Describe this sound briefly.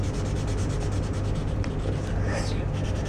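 Green felt-tip marker rubbing back and forth on notebook paper as the leaves are coloured in.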